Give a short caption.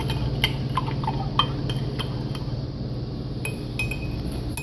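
A spoon stirring pre-workout powder into water in a glass mug, clinking against the glass in scattered strikes.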